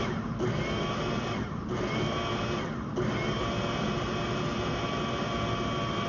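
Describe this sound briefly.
Small electric food processor chopping a crawfish mixture.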